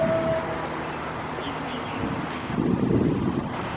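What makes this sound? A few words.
horn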